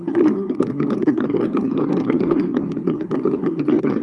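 Firecrackers going off outside in a long, continuous crackle of rapid pops over a dense din.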